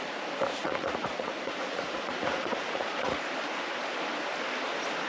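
Soft clicks and knocks of a camera being handled, a quick run of them about half a second in lasting a couple of seconds, over a steady hiss of outdoor air.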